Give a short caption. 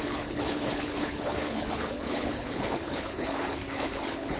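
Water pouring steadily from a stone spout fountain into a koi pond, a continuous splashing trickle. The flow is weak, which the owner says needs cleaning out to run stronger.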